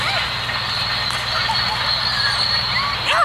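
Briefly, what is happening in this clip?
Small dog yapping in short, high barks.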